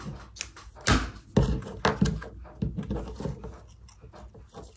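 Scissors snipping ribbon: a few sharp clicks in the first two seconds, the loudest about a second in, then soft rustling as the ribbon is handled and tied.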